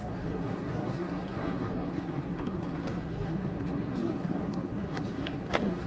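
1974 Von Roll funicular cars running on their track: a steady hum with scattered light clicks, and one sharp click near the end.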